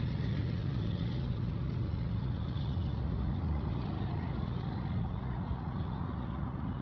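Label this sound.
diesel locomotive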